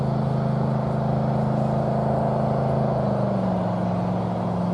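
An engine running steadily with a low, even hum; its note changes slightly about three seconds in.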